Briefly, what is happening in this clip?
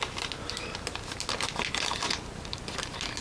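Clear plastic bag crinkling in irregular crackles as hands handle it and pull out the cardboard token sheets and cards packed inside.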